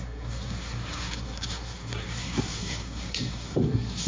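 Soft handling noises as hands clear balls of sugar paste off a white work board, with two light knocks near the end over a low steady hum.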